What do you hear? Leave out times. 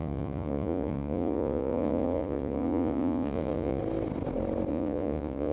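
Dirt bike engine heard from a helmet-mounted camera while riding, its pitch climbing and dropping again many times as the throttle is worked on and off.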